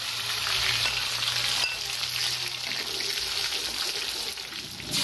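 Food sizzling and crackling in hot oil in a wok, stirred with a metal spatula. Near the end the sound cuts abruptly to a louder, steadier hiss.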